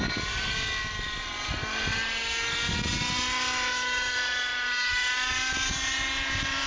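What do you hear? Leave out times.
Radio-controlled model helicopter of around 600 size, its rotor and drivetrain whine rising and falling in pitch as it flies through 3D manoeuvres overhead.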